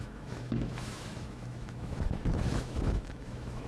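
Large sheet of quilt batting being handled and spread over a table: soft rustling with a few bumps, the loudest about two and a half seconds in.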